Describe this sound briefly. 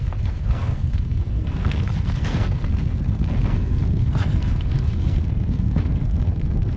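Wind buffeting the microphone of a pole-mounted camera as a low, steady rumble during a ski run through deep powder.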